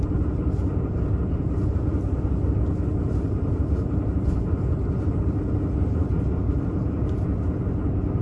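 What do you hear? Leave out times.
Running sound of a diesel limited express railcar heard from inside the passenger cabin: a steady low engine drone and the rumble of wheels on rail.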